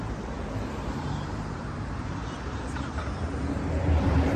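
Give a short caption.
Road traffic on a multi-lane city street: a steady rumble of cars driving past.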